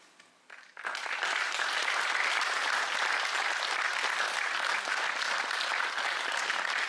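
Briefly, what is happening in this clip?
Audience applauding.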